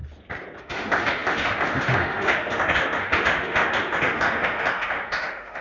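Audience applauding, swelling about a second in and fading away near the end.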